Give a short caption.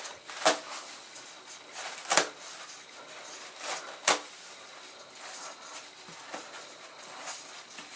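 Toilet paper rustling as it is pulled off the roll by hand.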